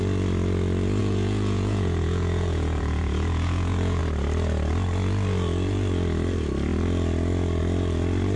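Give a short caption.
250 cc Chinese enduro motorcycle engine held in first gear while climbing a snowy hill, its revs rising and falling with the throttle; the bike cannot go higher than first because its gear-shift lever is broken.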